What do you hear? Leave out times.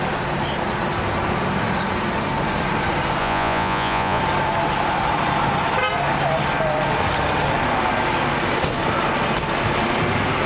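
Loud, steady city street noise: traffic and voices, with car horns sounding now and then.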